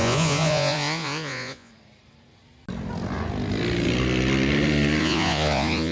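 Off-road dirt bike engines revving as the bikes ride past, the pitch rising and falling with throttle and gear changes. The sound drops away for about a second, about one and a half seconds in, then comes back.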